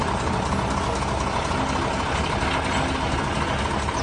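Heavy truck engine running steadily: a loud, even, low engine noise.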